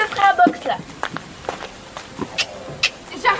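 Footsteps on gravel with a scatter of light clicks and knocks, between brief snatches of voice in the first second and near the end.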